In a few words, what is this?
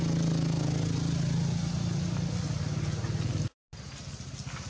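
engine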